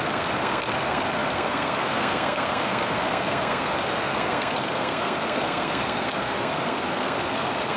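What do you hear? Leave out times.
Heavy rain falling on a corrugated zinc roof: a steady, even hiss of rain with scattered sharper drop ticks.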